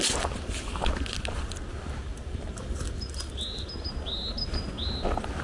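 A songbird singing a series of short, high chirps in the second half, over a faint low rumble. A sharp click near the start is the loudest sound, with a softer click about a second in.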